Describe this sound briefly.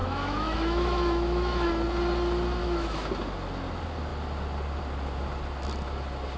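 1100cc Oreion Reeper UTV engine under load while plowing snow with a blade: a steady low rumble, its pitch climbing and dropping several times as the throttle is opened and eased.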